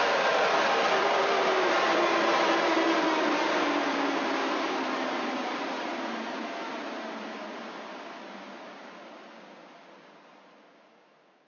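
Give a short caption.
Electric guitar effects wash, a dense drone whose pitch slides steadily downward as a knob on an effects pedal is turned.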